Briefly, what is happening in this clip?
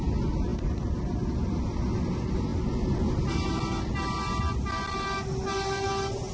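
Loud road, wind and engine rumble inside a car at highway speed, with a KAMAZ rally truck running close alongside.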